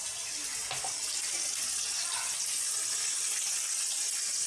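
Hot oil sizzling steadily in a cooking pot as tomatoes and green chillies fry in it: the masala for a biryani being fried (bhuna). It is a high, even hiss that grows slightly louder.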